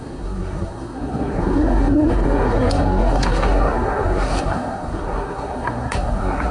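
Small hand-twisted drill (pin vise) boring a mounting hole for a side mirror into a model car body: a faint scraping grind that builds about a second in and eases off toward the end, with a few light clicks.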